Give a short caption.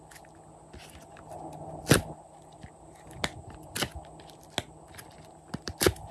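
Irregular sharp clicks and taps, a dozen or more, as soft blue balls are pressed out of a plastic mold and set down in a tray of slime.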